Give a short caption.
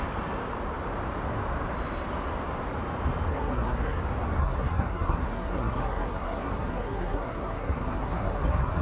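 Steady outdoor background noise with a low rumble and no distinct event.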